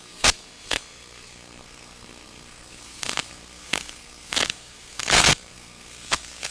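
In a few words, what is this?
radio static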